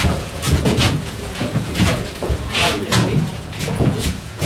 Zagreb, funicular in center of town - drive from dowtown to Gradec
sounds at the entrance, drive up, sounds after arrival